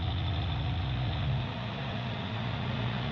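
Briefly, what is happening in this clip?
Case backhoe loader's diesel engine running steadily close by.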